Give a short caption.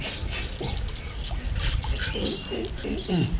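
Dogs vocalizing as they play, with several short calls that fall in pitch, and sharp clicks throughout.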